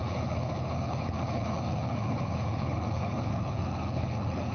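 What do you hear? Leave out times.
Tractor engine running steadily and loud, with a strong low drone.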